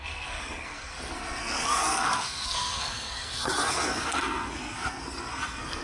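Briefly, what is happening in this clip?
Electric RC car being driven on a dirt track.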